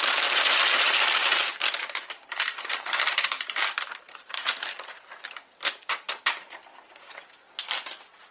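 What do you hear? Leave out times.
Plastic inner bag of a boxed cake mix crinkling as the powdered mix is shaken out into a bowl.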